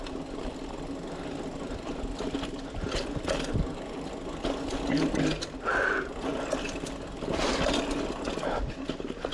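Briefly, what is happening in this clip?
Mountain bike riding over a dirt forest trail.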